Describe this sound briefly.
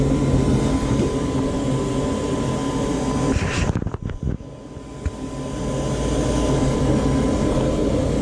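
Goodman gas furnace running with its burners lit: a steady mechanical hum from the draft inducer motor and firing burners.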